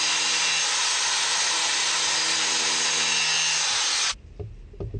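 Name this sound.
power tool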